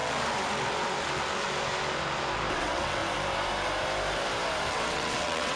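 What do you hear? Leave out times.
V8 drag-racing muscle cars launching side by side and accelerating at full throttle down the strip, engines running loud and continuous.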